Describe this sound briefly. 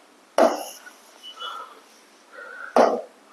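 Five sharp taps of a pen on an interactive smart-board screen, irregularly spaced, each with a short fading knock.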